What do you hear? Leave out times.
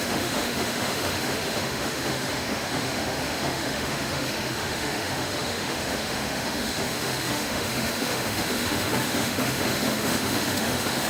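Steady rattling and humming of a running snack-food production line.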